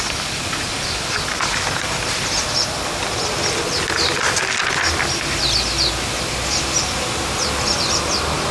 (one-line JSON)
{"title": "Epicerie du Platane, Niévroz, France - drinking a coffee on the terrace of the grocery store", "date": "2022-07-22 11:20:00", "description": "Cars mostly.\nboire un café à la terrasse de l'épicerie.\nDes voitures surtout.\nTech Note : Sony PCM-M10 internal microphones.", "latitude": "45.83", "longitude": "5.06", "altitude": "185", "timezone": "Europe/Paris"}